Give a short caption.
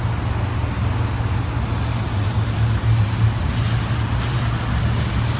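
Steady rain falling on wet pavement and puddles, over a constant low hum of city traffic.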